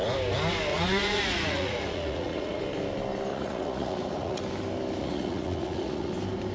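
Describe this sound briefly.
A small engine revving up and dropping back several times over a steady running note.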